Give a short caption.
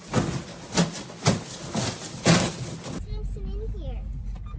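A large dog ripping and crunching a big cardboard box: a long run of irregular tearing, crumpling and thumping of cardboard.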